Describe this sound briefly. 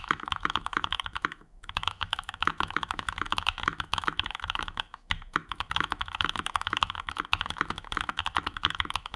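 Steady, dense typing on a custom mechanical keyboard: an Ogre aluminum case with a full UHMWPE plate, lubed linear switches (Alpaca housings with Cream stems) and Cherry G81-3100 keycaps.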